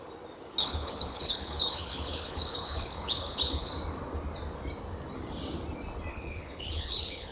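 A small songbird singing outdoors: a quick series of short, high notes, each falling in pitch, lasting about six seconds, with a low rumble underneath.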